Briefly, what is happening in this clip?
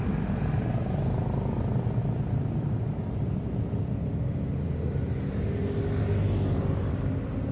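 Road traffic on a busy city street.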